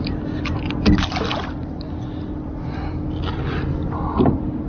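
Water sloshing around a small boat over a steady low hum, with two louder splashes about three seconds apart.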